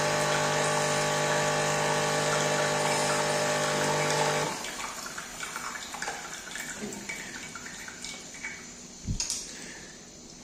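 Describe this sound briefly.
Philips Senseo pod coffee machine's pump running with a steady hum as it pushes water out of the spout into a glass.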